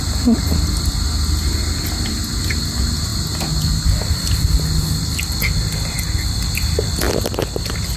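Steady, high-pitched insect chorus, like crickets in late summer or autumn. A low rumble runs beneath it, and a few soft clicks and rustles come about seven seconds in.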